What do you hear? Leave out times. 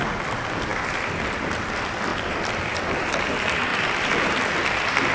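Concert-hall audience applauding steadily, greeting the choir as it walks onto the stage.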